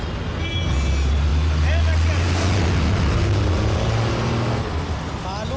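Busy city traffic: a low, steady rumble of bus and car engines, with voices in the background.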